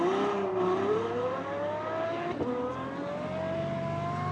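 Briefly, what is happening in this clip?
Porsche 911 Cabriolet's flat-six accelerating hard up through the gears, its note rising in pitch and dropping back at each of several upshifts.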